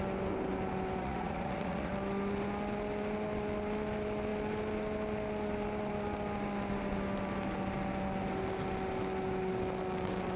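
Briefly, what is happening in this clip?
Carson Cessna 182 RC model plane's motor and propeller heard from a camera on the plane in flight: a steady drone that shifts slightly in pitch a few times.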